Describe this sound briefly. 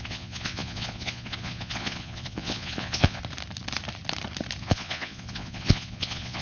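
Large wood bonfire burning, crackling and popping continuously.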